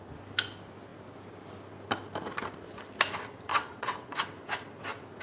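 Handling and mounting an OKM eXp 5500 PentaSense enhancer onto the super sensor: one sharp click about half a second in, then a run of about a dozen short clicks and light knocks as the parts are fitted together.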